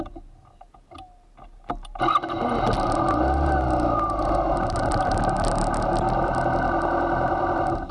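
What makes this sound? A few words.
motorcycle engine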